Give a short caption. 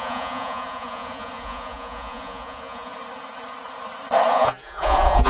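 Experimental electroacoustic free improvisation made of noise textures rather than notes.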